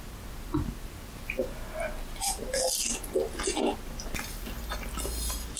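Close-miked chewing of a battered, deep-fried chili pepper (gochu twigim), with soft crisp crunches of the batter and wet mouth sounds. The crunches cluster about halfway through.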